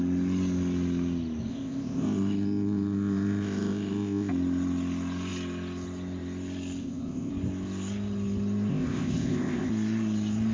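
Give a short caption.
Toyota 4K 1300cc four-cylinder engine of a converted Corolla beach buggy, held at high revs while the car slides around on sand. The revs drop briefly and climb back again many times.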